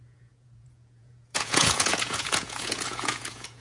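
Newspaper being unwrapped and crumpled by hand, a dense crackling that starts suddenly about one and a half seconds in and thins out near the end.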